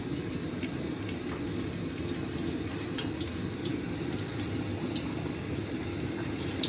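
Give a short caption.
Samosas deep-frying in hot oil in a wok: a steady sizzling and bubbling.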